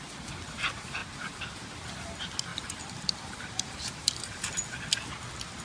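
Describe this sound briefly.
Two dogs play-fighting, giving short faint yips and whines among small scattered clicks over a steady low outdoor rumble.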